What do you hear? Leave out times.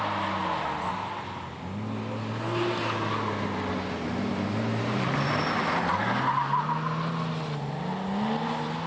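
Car engines revving up and falling back again and again as the cars drift, over tyre squeal and skidding on a dusty surface.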